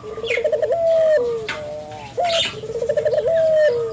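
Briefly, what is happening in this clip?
Barbary dove (burung puter, the domestic ringneck dove) cooing over and over. There are about six coos.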